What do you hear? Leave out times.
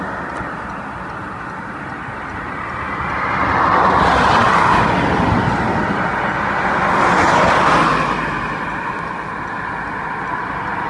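Motorway traffic passing one vehicle after another, about ten in all, each a rush of tyre and wind noise that swells and fades over a low steady road hum.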